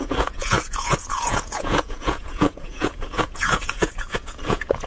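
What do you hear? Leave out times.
Close-miked crunching and chewing of mouthfuls of freezer frost, a dense run of crisp, irregular crackles that goes on without a break.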